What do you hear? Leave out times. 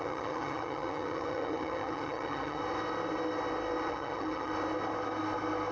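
Electric vehicle winch running steadily as it reels in its line: a continuous motor whine over a low hum.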